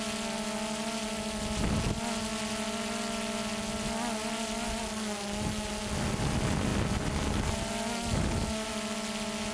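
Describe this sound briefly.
Quadcopter's electric motors and propellers whining steadily, heard from the camera on board.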